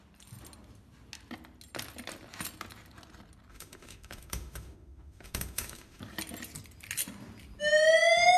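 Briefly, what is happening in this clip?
Fire alarm sounders on a building's fire alarm system being walk-tested.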